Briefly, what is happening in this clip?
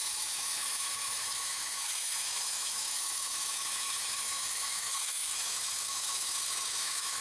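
Electric motor and gear train of a 1950s Masudaya Space Commando battery-operated tin robot, whirring and clattering steadily as it walks.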